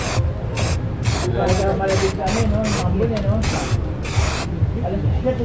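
Aerosol spray-paint can spraying metallic black paint onto motorcycle fairings in short, repeated hissing bursts, about two a second.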